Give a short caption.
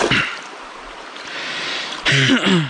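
Shallow river water running steadily over cobbles, with sloshing as hands work a brown trout held in the water.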